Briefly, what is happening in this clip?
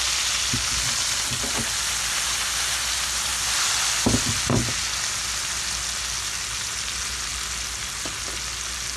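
Chopped bell peppers and onions sizzling steadily in a hot stainless steel skillet, in the browned drippings left from fried sausage.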